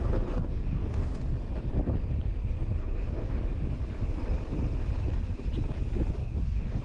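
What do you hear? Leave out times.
Wind buffeting the microphone of a riding mountain biker's camera, heard as a steady heavy rumble, with scattered knocks and rattles from the bike on a rough dirt trail.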